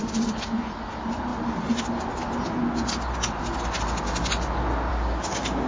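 Clear transfer tape being peeled off a vinyl decal on a van's painted steel door: irregular crackling and crinkling of plastic film as it comes away.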